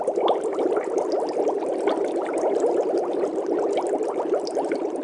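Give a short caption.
Fish-tank air bubbles: a steady, dense bubbling of many small bubbles in the water, with no change in level.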